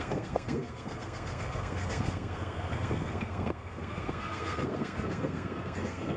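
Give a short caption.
Harbour tug's diesel engines working hard against a container ship's hull: a steady low drone.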